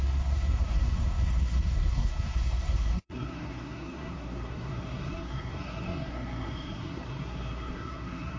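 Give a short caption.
Outdoor ambience: a steady high-pitched insect drone over a low rumble.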